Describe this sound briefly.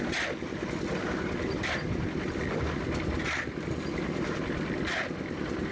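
Concrete mixer's engine running steadily.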